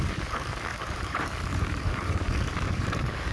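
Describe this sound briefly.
Motorcycle riding over a rough gravel road: a steady low rumble with wind buffeting the microphone and a few brief knocks from bumps.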